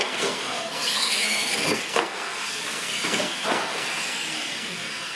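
Radio-controlled monster trucks racing: electric motors and gears whining, rising and falling in pitch with the throttle, with knocks and thumps as the trucks hit the ramps and land off the jumps, the loudest about two seconds in.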